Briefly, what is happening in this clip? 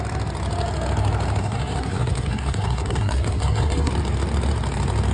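Monster truck engine running loud.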